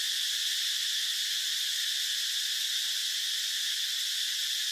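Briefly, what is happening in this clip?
A cicada calling: one loud, steady, unbroken high-pitched buzz that never pauses.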